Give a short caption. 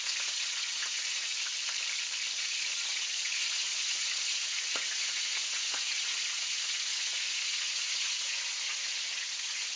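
Spicy chicken necks frying in hot oil in a small pan: a steady sizzle with scattered small pops.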